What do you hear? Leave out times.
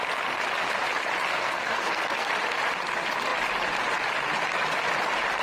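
Senators applauding: steady, sustained clapping from many hands.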